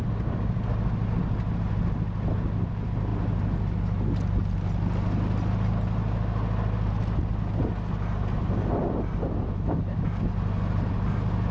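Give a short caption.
Trike engine running steadily under way.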